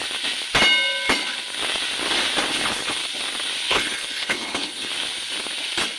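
Cabbage and long beans sizzling in hot oil in a metal kadai while a metal spatula stirs them, clanking and ringing against the pan about five times, loudest about half a second in.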